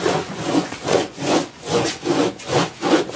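A hand rubbing back and forth across a surfboard deck, about three strokes a second.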